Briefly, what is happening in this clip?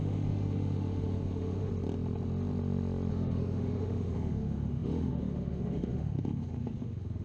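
Kawasaki Z125's small single-cylinder four-stroke engine running under way at a steady cruise.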